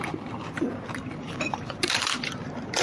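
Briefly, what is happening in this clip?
Pani puri being eaten: crisp hollow puri shells crunching as they are bitten, with wet slurping of the spiced pani water and chewing, in irregular bursts.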